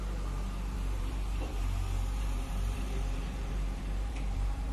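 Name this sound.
machine hum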